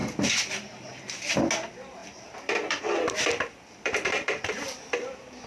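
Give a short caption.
Scattered clicks, knocks and rustling from hands working wires and plastic parts around a scooter's headlight wiring.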